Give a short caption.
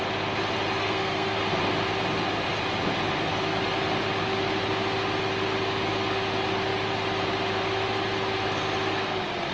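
Swaraj 744 XT tractor's three-cylinder diesel engine running steadily under load while pulling a fully loaded trolley.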